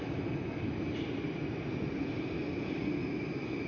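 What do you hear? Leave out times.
A Moskva-2020 (81-775/776/777) metro train running into the station and braking to a stop, with a steady rumble of wheels on rail.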